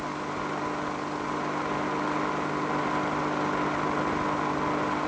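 Steady hum of a steam turbine running, a few fixed tones over a hiss, growing slightly louder.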